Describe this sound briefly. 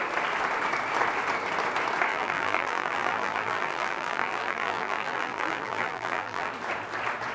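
Audience applauding. The clapping breaks out all at once and carries on steadily.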